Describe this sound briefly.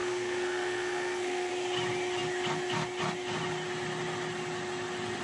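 A few handling clicks and knocks.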